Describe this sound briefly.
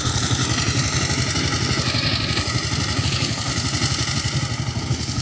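Two-wheel power tiller's single-cylinder diesel engine running steadily under way.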